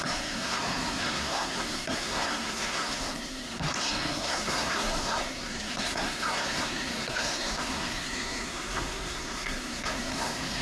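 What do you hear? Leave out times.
Food frying in hot oil in a pan, sizzling steadily, while a utensil stirs it and clicks and knocks against the pan, most busily in the first two-thirds.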